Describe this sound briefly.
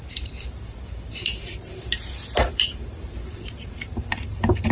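Scattered sharp metallic clicks and taps as a folding hex key set is handled and a hex key is fitted into a screw in a cast-iron vise base.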